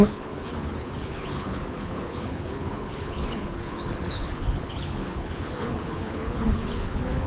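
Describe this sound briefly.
Honeybees buzzing at the hive in a steady drone.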